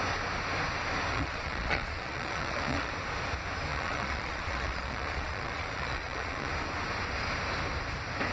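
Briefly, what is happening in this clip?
Steady running noise heard inside an R68A subway car in motion: the rush and rumble of the moving train.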